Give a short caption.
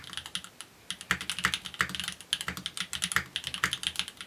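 Mechanical keyboard typing.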